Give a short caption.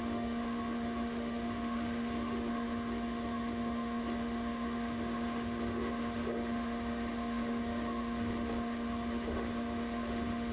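Steady electric hum of an egg incubator running, with one strong low tone and several fainter higher tones above it.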